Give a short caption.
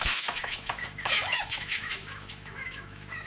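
Scraping, rustling and clicking of metal framing and foil-faced foam insulation board being handled and pressed into a frame.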